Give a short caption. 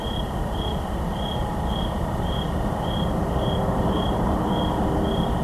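Crickets chirping.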